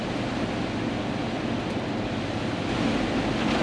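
Steady cab noise of a large truck driving at speed through heavy rain: rain and spray on the cab and tyres hissing on the wet road, over the diesel engine's low hum.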